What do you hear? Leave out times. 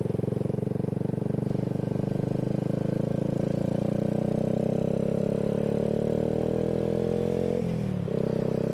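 Motorcycle engine running under way, heard from the rider's seat, its revs dipping and picking up a few times.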